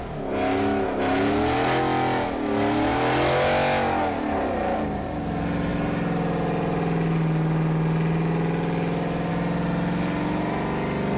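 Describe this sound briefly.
Chevrolet Silverado pickup doing a burnout.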